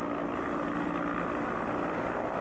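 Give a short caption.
Firefighting helicopter with a bucket slung on a long line, flying low.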